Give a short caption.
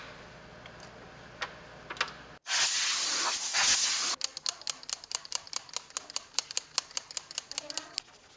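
Engine bay cleaning: a loud spray hiss, a fast run of short hissing strokes.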